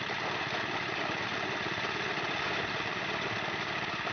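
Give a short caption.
Portable water pump running steadily, with water gushing through its hoses.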